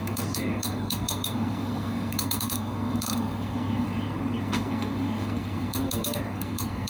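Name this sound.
cat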